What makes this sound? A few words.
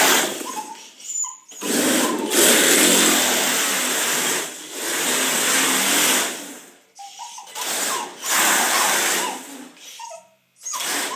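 RC car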